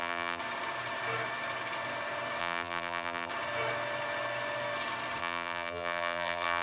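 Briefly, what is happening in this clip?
Milling machine spindle running with a steady geared whine as a one-inch twist drill bores out a pilot hole in a solid aluminum block.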